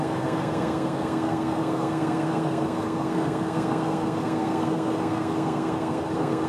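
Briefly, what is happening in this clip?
Cabin noise of an Airbus A320-232 in its climb, heard from a seat over the wing: the steady rush of airflow and drone of its IAE V2500 turbofan engines.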